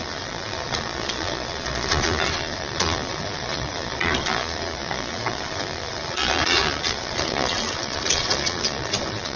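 Metal jar lifter clinking against a stainless steel stockpot and glass canning jars as jars are lifted out of hot sterilizing water, with water splashing and pouring off a jar. A scatter of short knocks over a steady low hum, the loudest two close together about six seconds in.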